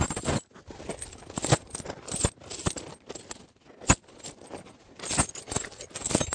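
Heavy steel H-pattern tractor tire chain clinking and jangling as it is handled and spread out on gravel, its links clanking against each other at irregular intervals, with one sharp clank about four seconds in.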